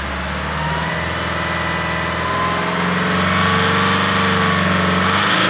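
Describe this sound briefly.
A 2013 Nissan Navara D40's 2.5-litre four-cylinder turbo-diesel running, heard from inside the cab.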